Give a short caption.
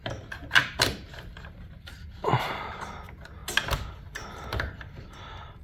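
Scattered clicks and knocks from a garage door opener's drive chain and sprocket being pulled and worked by hand to get slack in the chain.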